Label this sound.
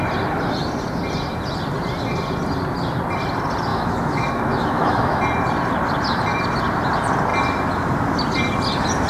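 commuter train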